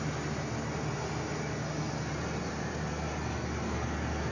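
A motor running steadily at one speed, with a low hum under a loud, even hiss.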